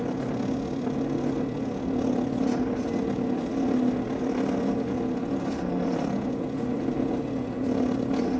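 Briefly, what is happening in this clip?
Benchtop drill press running with a steady motor hum while it drills small 9/64-inch holes in a piece of angle aluminum.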